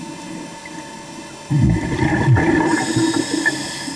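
Scuba diver exhaling through a regulator underwater: a burst of bubbles rumbling and gurgling, starting suddenly a little under two seconds in after a quiet stretch.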